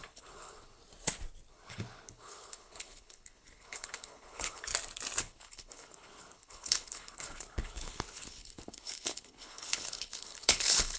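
Clear plastic wrap being torn off a cardboard product box and crumpled in the hand: crinkling and tearing with many small sharp crackles, busiest and loudest in the last few seconds.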